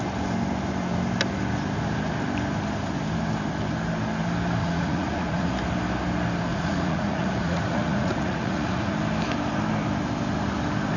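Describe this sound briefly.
Lifted Suzuki Samurai's four-cylinder engine running steadily, its pitch shifting slightly up and down as the 4x4 moves slowly over grass.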